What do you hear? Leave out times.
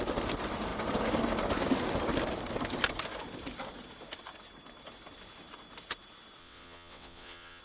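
Irregular knocks and rattles inside a moving vehicle's cabin, picked up by a dashcam, with a faint steady high whine throughout.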